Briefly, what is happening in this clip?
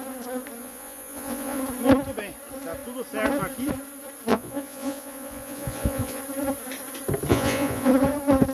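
Honeybees buzzing close around the microphone: a continuous hum that wavers in pitch as bees fly past. Scattered knocks and clicks come from the wooden hive box, its frames and lid, as it is worked and closed.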